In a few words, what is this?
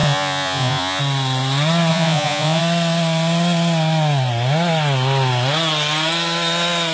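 chainsaw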